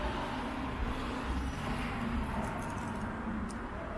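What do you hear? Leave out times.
Steady road traffic on a busy city avenue: cars passing with a continuous low rumble and hiss.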